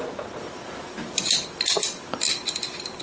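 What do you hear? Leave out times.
Steel blade and chipbreaker of a Stanley bench plane being handled together.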